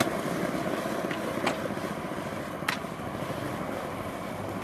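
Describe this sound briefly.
Skateboard wheels rolling on concrete.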